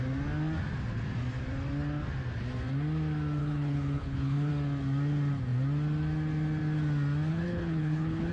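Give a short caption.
1975 Arctic Cat Panther 440 snowmobile's two-stroke engine running under way through deep snow.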